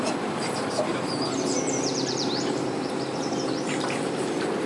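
Sea-Doo personal watercraft engine running at a low idle as it pulls slowly away from a dock, a steady hum with water churning at the stern. A bird chirps high notes over it, with a quick run of chirps about two seconds in.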